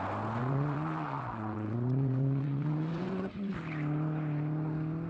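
SEAT León rally car accelerating away through the gears: the engine note climbs, drops at an upshift about one and a half seconds in, climbs again, then shifts up once more after about three and a half seconds and holds steady. Tyre noise on the tarmac can be heard at the start.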